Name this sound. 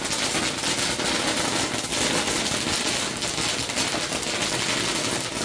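firecrackers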